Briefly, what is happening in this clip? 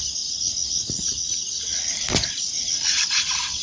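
Night insects chirping steadily in a high, finely pulsing chorus.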